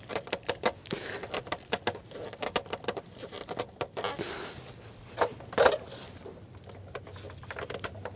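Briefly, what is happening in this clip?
Gloved hands giving a spin-on fuel filter its final tightening on a Cummins ISX15 diesel engine that is switched off: an irregular run of small clicks, taps and rubbing, with a few louder knocks.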